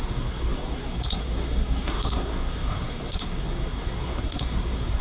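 Computer mouse button clicked five times, about once a second, each a quick press-and-release double tick. It is re-running an online list randomizer over and over.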